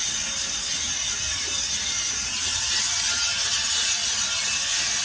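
Kaldi Wide 400 coffee roaster running early in a roast, with green beans tumbling in its motor-driven drum: a steady mechanical whirr and rattle over an even hiss.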